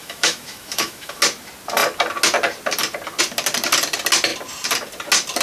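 3D-printed Galileo escapement clock ticking about once a second. From about two seconds in, rapid clicking joins it as its 3D-printed spring is wound with a key.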